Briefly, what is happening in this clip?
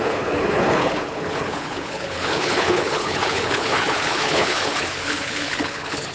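Liebherr 946 excavator demolishing a building: a steady din of crunching, scraping and clattering concrete and debris, with frequent sharp knocks and clinks of breaking material.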